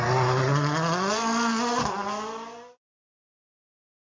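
Toyota Yaris WRC rally car's turbocharged four-cylinder engine accelerating out of a hairpin, rising steadily in pitch, with one sharp crack a little after two seconds in. The sound stops abruptly about three seconds in.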